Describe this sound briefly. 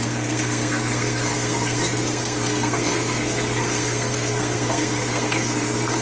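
Aquarium filter and pump running: steady trickling water over a constant low hum.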